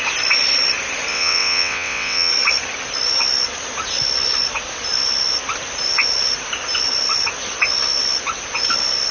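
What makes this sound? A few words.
insect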